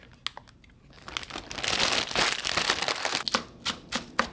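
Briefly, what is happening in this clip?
Plastic noodle packaging crinkling and rustling loudly as the bag is handled and opened and its packets are pulled out.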